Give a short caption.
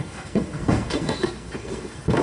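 Plastic outdoor-CPE housings with their circuit boards knocking and clattering as they are handled in a plastic crate: a string of irregular sharp knocks and clicks.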